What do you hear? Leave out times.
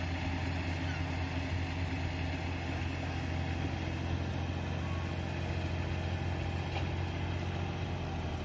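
Farm tractor diesel engine running steadily at a constant speed while it drives the hydraulic tipper lifting the loaded trolley bed to dump earth.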